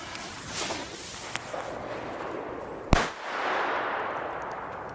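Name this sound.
firecracker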